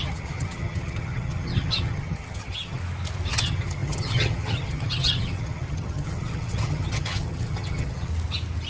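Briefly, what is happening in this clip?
Miniature Schnauzer puppies and adult dogs playing: scattered short squeaks and scuffles over a steady low hum, with a few brief louder sounds along the way.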